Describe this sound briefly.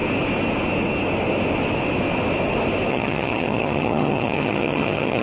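Jet engines of a B-52 carrier aircraft running on the ground: a loud, steady rushing noise with a high whine held over it.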